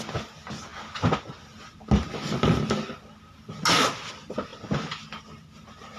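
Pillows and bedding being handled and dropped onto a bed: soft thumps and fabric rustling, with a heavier thump about two seconds in and a sharp swish of fabric about three and a half seconds in. A faint low hum runs underneath.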